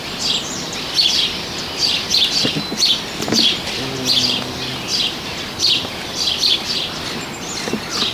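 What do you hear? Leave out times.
Bird chirping.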